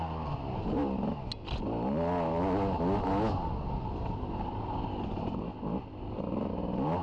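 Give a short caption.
Dirt bike engine revving up and dropping back over and over as it is ridden along a rough trail.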